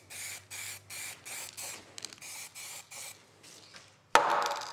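Matt black paint spraying in short hissing bursts, about three a second. The spraying stops after about three seconds. Near the end comes a sudden loud knock, the loudest sound, with a short rush of noise after it.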